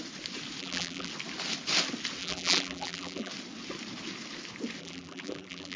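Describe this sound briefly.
Dry hay rustling and crackling as guinea pigs burrow and move about in a heaped pile of it.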